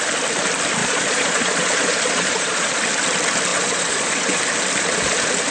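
Small man-made waterfall: a narrow stream splashing down over rocks in a steady, loud rush.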